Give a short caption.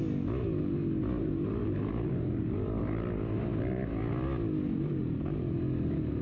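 Racing vehicle's engine running hard and continuously, its pitch rising and falling again and again as it revs up, shifts and backs off, heard onboard.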